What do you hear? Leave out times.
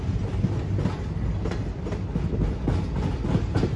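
WDG3A ALCO diesel locomotive's 16-cylinder ALCO 251 engine chugging under power, heard from the train riding behind it. Wheels clatter over rail joints throughout, with the sound swelling louder a few times.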